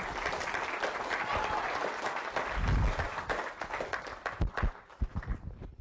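Audience applauding in a lecture hall, a dense patter of clapping that thins out near the end. A loud low thump comes about halfway, and a few knocks near the end.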